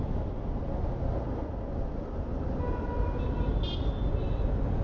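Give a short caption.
A Yamaha MT-15's 155 cc single-cylinder engine running at speed in top gear, with heavy wind rush over the helmet microphone.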